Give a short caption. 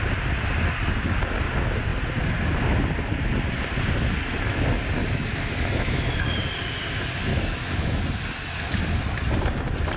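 Continuous wind rush and rumble on the microphone of a camera riding on a road bike at racing speed, with road and tyre noise underneath.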